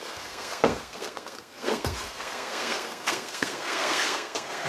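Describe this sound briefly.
Rustling of a heavy nylon parka and winter gear being taken off, with scattered knocks and clicks as mitts and a hat are hung on wall hooks.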